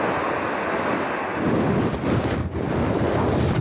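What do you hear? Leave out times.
Air rushing out of an inflated ORTOVOX AVABAG LiTRIC avalanche airbag as the bag is pressed down by hand, the deflation tool holding the system box open for deflation.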